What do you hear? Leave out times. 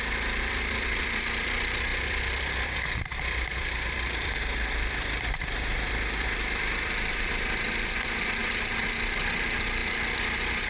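Go-kart engine running at speed.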